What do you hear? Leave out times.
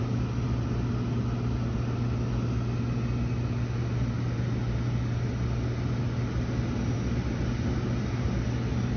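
Propeller airplane's engine and propeller droning steadily in cruise, heard from inside the cabin: a constant low hum with a rushing haze over it.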